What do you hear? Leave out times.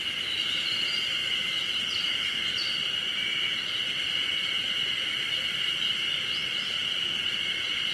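Summer mountain-forest ambience: a steady, high-pitched chorus of insects.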